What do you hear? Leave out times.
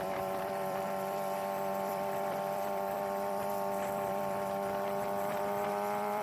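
Sport motorcycle engines riding at a steady cruise: one engine holds a steady drone.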